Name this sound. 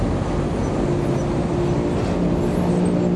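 truck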